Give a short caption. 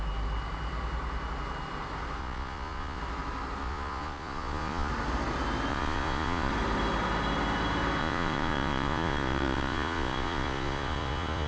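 Yard ambience of a steady factory hum under distant traffic rumble.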